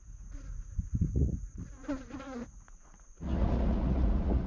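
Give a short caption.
Flies buzzing in short passes close to the microphone over a steady high-pitched whine.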